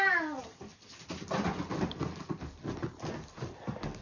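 A young child's high-pitched squeal, falling in pitch, at the start. From about one and a half seconds in, Christmas wrapping paper rustles and crackles as presents are torn open and a wrapped box is handled.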